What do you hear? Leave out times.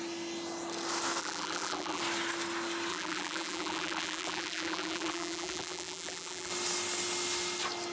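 Numatic Henry cylinder vacuum cleaner running with a steady motor whine as its wand sucks crushed crisp crumbs out of a rug, the rush of air rising and falling as the nozzle moves over the pile.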